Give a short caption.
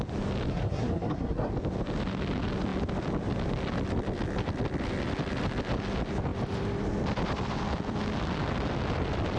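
Heavy wind rush on the microphone of a moving sport motorcycle at steady road speed. The engine hums steadily underneath.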